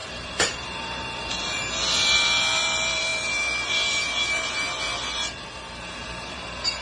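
Bench belt grinder running while the edge of a 3D heel support pad for a horseshoe is ground against the belt; the grinding is loudest about two to five seconds in and eases off as the pad is lifted away. A few short sharp knocks stand out above it.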